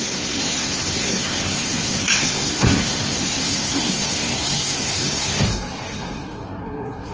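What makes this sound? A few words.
water tap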